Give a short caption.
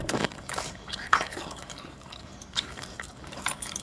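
Cooked chicken being pulled apart by hand and chewed: scattered wet, smacking clicks and small snaps.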